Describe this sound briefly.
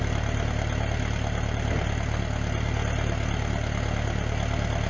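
Site dumper's engine and exhaust running steadily while the tipped skip is lowered.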